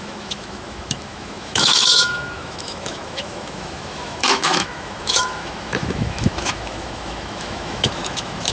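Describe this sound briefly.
A knife cutting through the head and gills of a large raw fish on a wooden cutting board, making about twenty sharp cracks and knocks at uneven intervals.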